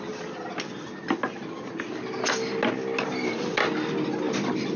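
Wooden knocks and clacks as thick pine blocks are set down and shifted on a workbench over steel pipe clamps: about half a dozen separate sharp knocks, the loudest about two and a half, three and four seconds in.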